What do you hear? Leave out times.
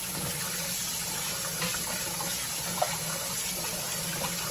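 Kitchen faucet running in a steady stream into a stainless steel bowl of rice while hands swish and rub the grains to wash them, with a couple of light knocks.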